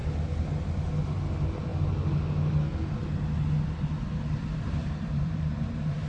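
A steady low rumble with a faint, wavering hum, like a vehicle engine running.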